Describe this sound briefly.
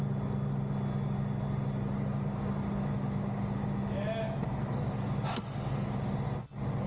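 Heavy truck's diesel engine idling, a steady low hum heard inside the cab.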